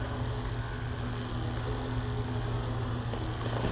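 Steady low hum and background noise of an indoor badminton hall, with no shuttlecock strikes.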